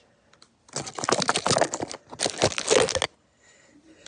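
Crinkling and rustling of a candy wrapper being handled, in crackly bursts for about two seconds starting around a second in, then stopping.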